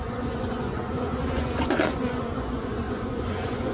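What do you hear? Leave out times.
Wild honeybees buzzing steadily around their raided nest, a faint continuous hum. A few small clicks and crackles break in now and then.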